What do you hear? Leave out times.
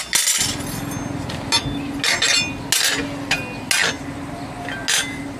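Hammer blows on a steel plough-disc blank lying on a steel anvil.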